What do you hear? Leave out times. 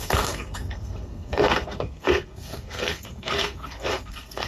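Eating sounds: fingers mixing rice and curry on a plate, and chewing of mouthfuls.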